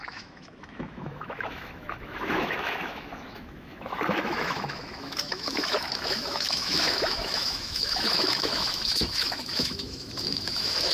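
Kayak paddle strokes dipping and swishing through the water, one every second or two, with a steady high-pitched whine running over them.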